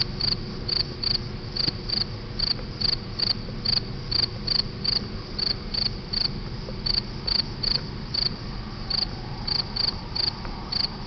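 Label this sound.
cricket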